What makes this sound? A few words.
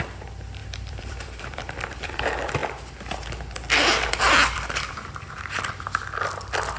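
handling rubber cases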